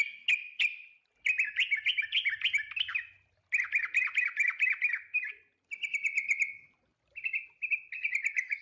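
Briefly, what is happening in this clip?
Caged yellow-vented bulbul (trucukan) singing steadily.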